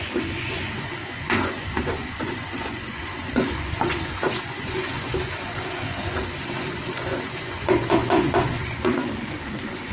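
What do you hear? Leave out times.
Diced potatoes and onion sizzling as they fry in oil in a kadai, with a steady hiss. A cooking spoon clacks against the pan now and then.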